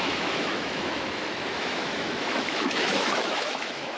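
Shallow surf washing steadily around a wader, with a short burst of splashing water about three seconds in.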